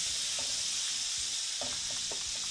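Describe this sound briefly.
Raw shrimp sizzling in hot oil in a nonstick frying pan, a steady hiss, while a wooden spatula stirs them, scraping and tapping against the pan several times.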